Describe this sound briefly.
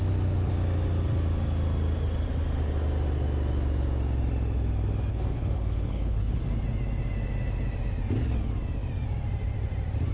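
Motorcycle engine heard from the rider's seat while riding, its pitch falling and rising several times as the bike slows and speeds up, over a heavy steady rumble of wind and road noise.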